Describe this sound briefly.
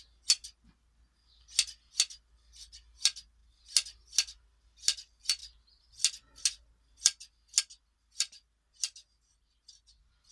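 Scissor blades snipping through a sheep's wool during hand shearing.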